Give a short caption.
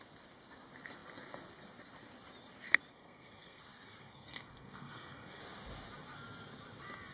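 Wetland birds calling.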